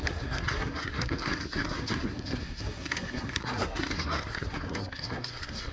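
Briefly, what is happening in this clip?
Mountain bike riding fast down a dirt forest trail, picked up from the handlebars: knobbly tyres rumbling over dirt and roots, with the bike rattling and clattering over the bumps and wind buffeting the microphone.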